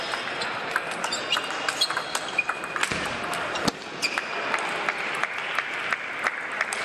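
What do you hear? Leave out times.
Celluloid-type table tennis balls clicking off tables and rackets, from several tables in play at once, irregular and overlapping in a large reverberant hall. Short shoe squeaks on the floor and a low murmur of voices run under the clicks.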